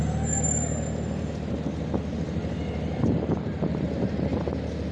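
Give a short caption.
Steady low rumble of road traffic in a city street.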